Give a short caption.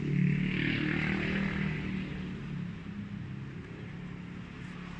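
Road traffic going past.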